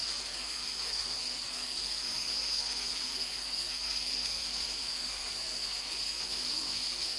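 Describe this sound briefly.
Night insect chorus of crickets, an unbroken steady high-pitched trill. Three faint short falling chirps stand out over it.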